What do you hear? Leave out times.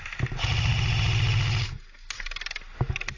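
Airsoft electric gun firing on full auto.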